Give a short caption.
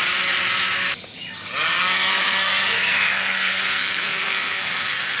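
Small DC motors of a homemade remote-control matchbox car whining as it drives. The whine cuts out and restarts several times, rising in pitch each time it spins back up.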